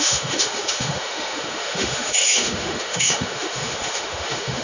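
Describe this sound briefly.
Kitchen scissors cutting through a tawa-baked pizza on a steel plate: scattered snips and scrapes.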